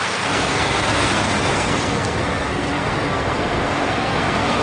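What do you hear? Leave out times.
City bus and street traffic noise.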